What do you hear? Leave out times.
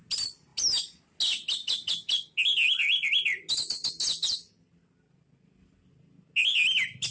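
Orange-headed thrush (anis merah) singing in full, loud voice.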